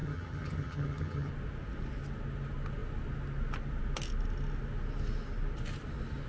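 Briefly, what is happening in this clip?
Scattered small clicks and taps of plastic and metal as an electric bed's wired hand remote is taken apart by hand, its circuit board lifted out of the plastic case.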